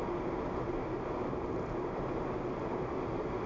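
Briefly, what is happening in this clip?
Steady road and engine noise inside a moving car's cabin, picked up by a windscreen-mounted dash cam, with a steady hum under the rush.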